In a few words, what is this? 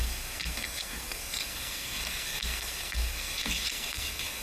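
footbag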